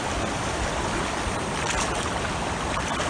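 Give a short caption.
Shallow river flowing fast over stones, a steady rush of water, with a few sharp splashes as a person wades through it.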